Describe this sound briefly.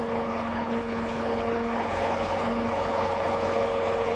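Heavy diesel truck engine, the one carrying the volumetric concrete mixer, running steadily at idle with a constant hum and a steady higher tone over it.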